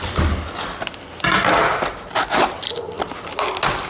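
A knife slitting and picking at the tape seals of a cardboard Lego box. There are scraping rasps, the loudest about one and a half seconds in, then a shorter scrape and two sharp clicks near the end.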